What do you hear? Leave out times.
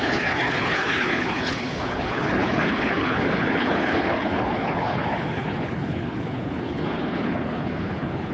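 Aircraft engines of low-flying airplanes making a pass over the runway.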